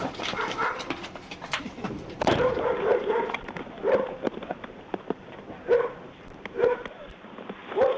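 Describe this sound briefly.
Rustling and knocking from a man scrambling out of a police car's caged rear seat.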